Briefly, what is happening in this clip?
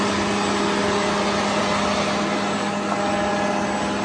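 Robot vacuum cleaner running: a steady motor hum with an even whirring hiss.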